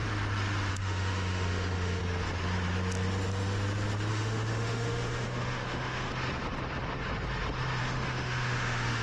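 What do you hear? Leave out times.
Nissan Note Nismo S's 1.6-litre four-cylinder through its stock stainless exhaust while driving.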